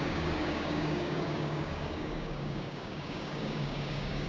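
An engine running steadily, with a constant rushing noise over it.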